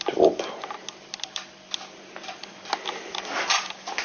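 Scattered light clicks and taps, with a soft thump about half a second in and a louder brief rustle-like burst near four seconds.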